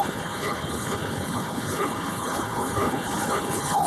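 Garrett AT Pro metal detector sounding a string of short beeps at a few different pitches as the search coil sweeps over a deep buried target, the loudest beep near the end.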